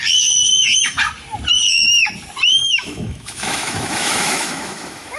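A rider drops off the end of a water slide into a spring pool, splashing into the water for about a second, starting some three and a half seconds in. Before the splash come three high-pitched cries, the first the longest.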